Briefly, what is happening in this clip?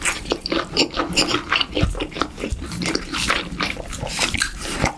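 Close-miked chewing and biting: a person gnawing meat off a grilled rib bone, with a dense run of wet, crackly mouth clicks and crunches.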